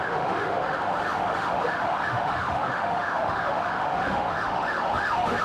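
Police vehicle siren in a fast yelp, sweeping up and down about three times a second, just after a slower wail.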